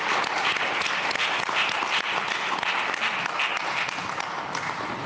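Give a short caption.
Audience applauding.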